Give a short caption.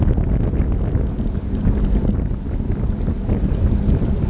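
Wind rushing over the microphone of a camera on a racing bicycle riding in a bunch, with continuous road and tyre rumble and a faint steady hum underneath.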